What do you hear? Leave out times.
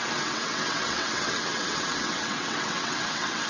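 Date washing and drying machine running: a steady rush of air from its drying blowers, blowing through the hoods over wet dates on the mesh conveyor, with a thin steady whine throughout.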